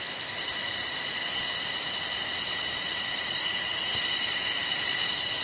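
Steady, high-pitched drone of a cicada chorus: an even buzz with a ladder of overtones over a constant hiss.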